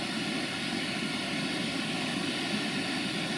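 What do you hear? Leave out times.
Diesel rail vehicle engine running steadily: a constant drone with a few faint steady whining tones, unchanging in level throughout.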